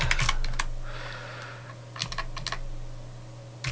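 Keystrokes on a computer keyboard: a few separate, unhurried key clicks, a couple near the start and a small run about two and a half seconds in, as letters are typed one at a time.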